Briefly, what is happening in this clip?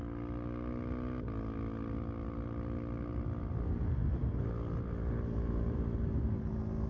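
Husqvarna Vitpilen 701's single-cylinder engine running on the move, heard from the bike, its pitch changing in steps several times.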